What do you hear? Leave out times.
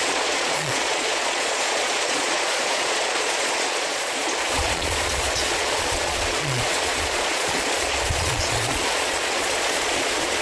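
Little River, a forest mountain stream, rushing steadily over its bed. A few faint clicks and low bumps come and go over it.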